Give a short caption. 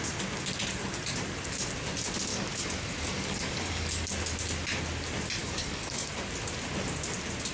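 Steady rainfall: a dense hiss with frequent sharp ticks of single drops hitting close by.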